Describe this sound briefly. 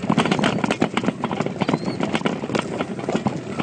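Mountain bike rattling and clattering over a bumpy dirt track, picked up by an iPhone 4 in a LifeProof case on a handlebar RAM mount.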